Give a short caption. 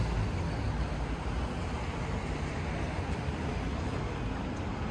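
Street traffic noise.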